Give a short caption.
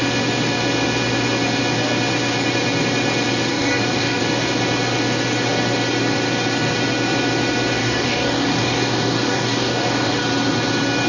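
Okuma LB15 two-axis CNC lathe running under power, a steady machine hum and whir with several steady tones and no knocks or changes. It sounds smooth, the sign of a well-kept machine.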